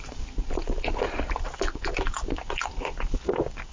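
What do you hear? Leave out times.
Chewing and wet mouth sounds of someone eating soft layered cream cake: a steady run of sharp smacks and clicks.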